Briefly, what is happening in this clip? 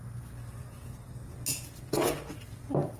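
Small clicks and scrapes from gloved hands and a metal pick working a new O-ring onto a plastic oil filter housing cap.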